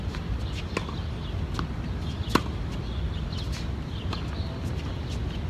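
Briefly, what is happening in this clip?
Tennis rally on a hard court: a string of sharp pops from racket strikes and ball bounces.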